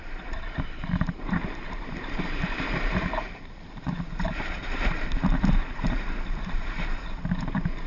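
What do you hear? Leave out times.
Snowboard sliding and carving down packed, chopped-up snow.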